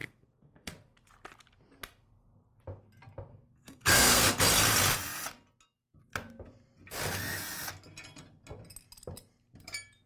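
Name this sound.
impact driver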